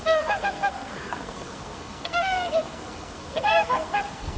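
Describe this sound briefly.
Whooper swans calling.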